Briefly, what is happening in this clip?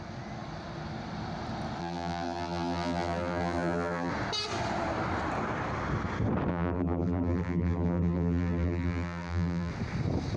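Road vehicles passing close by.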